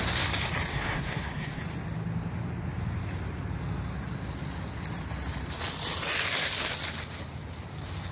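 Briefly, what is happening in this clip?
Brushed-motor ECX Torment 1/18-scale RC truck driving over grass and dry leaves, under a steady low hum.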